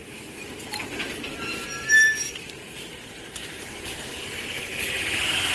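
Low steady outdoor rumble, with a brief high-pitched squeak about two seconds in.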